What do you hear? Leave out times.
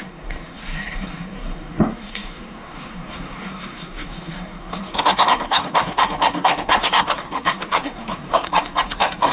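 Wooden stylus scratching the black coating off a scratch-art page in quick runs of short strokes.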